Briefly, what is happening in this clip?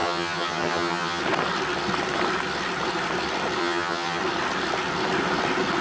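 Steady running noise of a moving road vehicle: an even engine hum under a constant rush of noise, with no change in pace.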